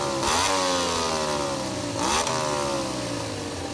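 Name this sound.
motorcycle engine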